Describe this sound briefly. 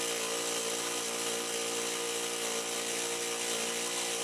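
Saito FA-65 four-stroke glow model-aircraft engine running steadily at an idle that stays too high, even with the sub-trim and endpoint adjustments maxed out.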